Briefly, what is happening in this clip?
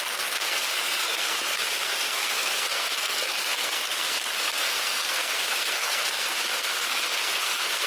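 Small waterfall trickling and splashing down a mossy rock bank, a steady, even rush of falling water.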